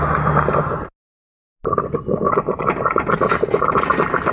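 Chicken and broth boiling in a metal pot under a banana-leaf cover, with a dense crackling and sputtering. The sound cuts out for under a second about a second in, then goes on, a little louder near the end.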